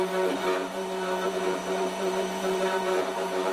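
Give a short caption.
Router motor on a gunstock copy-carving machine running steadily at high speed, a constant whine with a hiss as its cutter carves an English walnut stock blank. The loudness rises and dips slightly as the cutter is moved through the wood.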